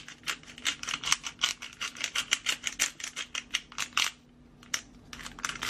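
Hand pepper grinder, a glass bottle of black peppercorns with a plastic grinding cap, being twisted back and forth: a rapid run of dry clicks and crunches, several a second, with a short break about four seconds in before the grinding resumes.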